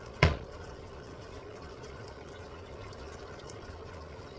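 Broth simmering in a wok, a steady bubbling hiss, with one sharp clack about half a second in.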